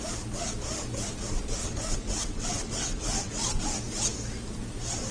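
Paintbrush scrubbing quickly back and forth over the faceted resin drills of a diamond painting, spreading sealer down between the drills: an even run of scratchy strokes, about three a second.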